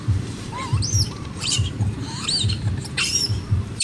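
Baby long-tailed macaque squealing, about five short high-pitched squeals that rise and fall in pitch, the last near the end the loudest, while an adult holds it down.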